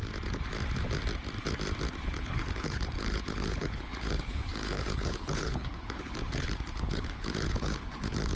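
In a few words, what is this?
wind noise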